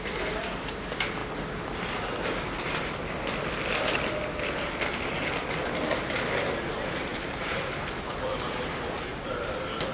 Montreal: Gare Centrale, inside arriving train - Gare Centrale, inside arriving train
equipment used: M-Audio MicroTrack II w/ Soundman CXS OKM II Binaural Mic
Binaural recording inside Amtrak train #68 (NY to Montreal) as it arrives at Gare Centrale